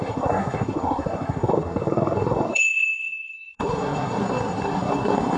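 A motorcycle engine idling steadily. About two and a half seconds in, all other sound cuts out for a single bright ding that rings for about a second. Then a motorcycle riding in traffic, engine running under road noise.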